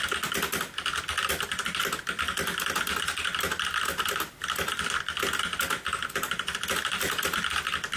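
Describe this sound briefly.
Fast typing on an Ajazz K860T mechanical keyboard with red linear switches.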